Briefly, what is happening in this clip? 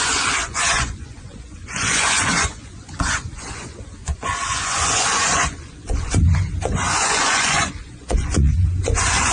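Wide-tipped paint marker dragged across a stretched canvas: scratchy rubbing in separate strokes with short pauses between them.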